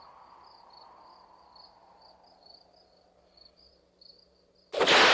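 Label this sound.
crickets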